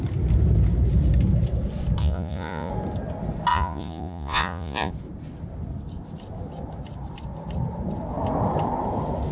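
A few sharp metallic clinks from a socket wrench and tools against the car's underbody and bolts, three of them close together in the middle, each ringing briefly. Under them is a low rumble at the start, and there are light ticks near the end.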